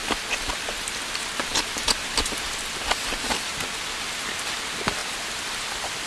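Rain falling, a steady soft hiss with scattered individual drops ticking at irregular intervals.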